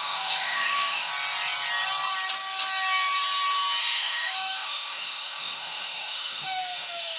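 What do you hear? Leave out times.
Electric angle grinder with a sanding disc sanding the edge of a round wooden tabletop: a steady high motor whine over the hiss of abrasive on wood.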